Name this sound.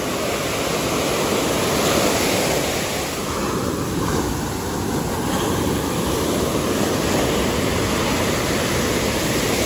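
ocean surf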